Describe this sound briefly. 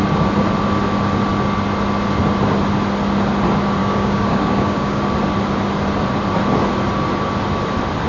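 Tobu 8000 series electric train running between stations, heard inside motor car MoHa 8270: a steady hum over continuous wheel-and-rail noise.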